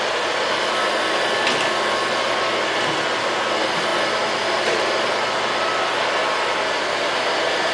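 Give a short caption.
LL-302 robot vacuum cleaner running: its suction fan and brushes make a steady whir.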